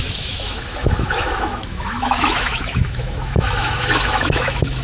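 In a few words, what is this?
ocean waves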